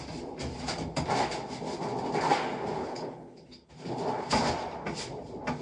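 A large sheet of sheet metal being handled and slid into a hand bending brake: the sheet flexes and scrapes against the brake's jaws, with sharp clanks and rattles. There are two busy stretches with a short lull just before the 4-second mark.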